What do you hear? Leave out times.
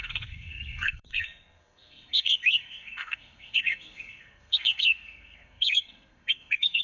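A red-whiskered bulbul singing.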